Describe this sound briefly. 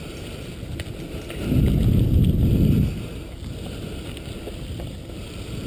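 Steady low rumble of a dog-drawn mushing rig rolling over a gravel road, with wind on the microphone.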